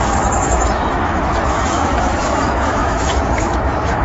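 Outdoor background with a low steady rumble, and about a quarter second in, a brief faint high-pitched trill of quick chirps from a small bird at the feeders.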